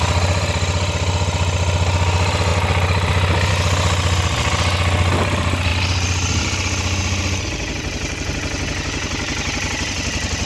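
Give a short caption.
BMW F650 Funduro's single-cylinder Rotax four-stroke engine idling steadily.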